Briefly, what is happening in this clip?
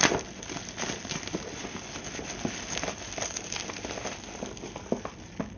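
Plastic bubble wrap crinkling and crackling as it is pulled off a boxed figure by hand, with many small sharp crackles and a few louder snaps.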